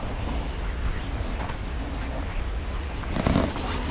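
Low, steady wind rumble on the microphone, with a short soft thump or handling noise about three and a half seconds in.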